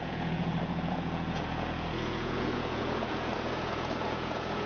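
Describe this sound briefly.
Kubota compact tractor's diesel engine running steadily as it drives over gravel and works its front loader.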